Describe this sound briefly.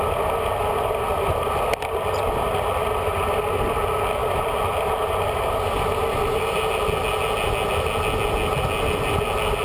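Steady wind rush and tyre-on-road noise picked up by a handlebar-mounted GoPro Hero HD in its housing on a moving road bicycle.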